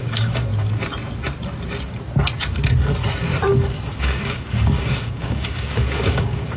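Irregular crunching and crackling of a close-miked mouth biting and chewing soft, frosty ice coated in matcha powder, with a few sharper cracks among the crunches.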